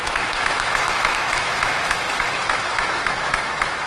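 A small audience clapping in a hall: scattered, irregular hand claps, several a second.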